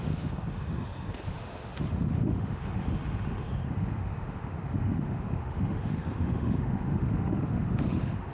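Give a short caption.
A climbing rope being hauled hand over hand to hoist a Quickie connector up into a tree, a rough rustling in repeated pulls with a few light metallic clinks.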